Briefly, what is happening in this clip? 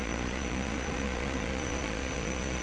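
A steady mechanical drone with a low hum and a faint, slightly wavering whine in it.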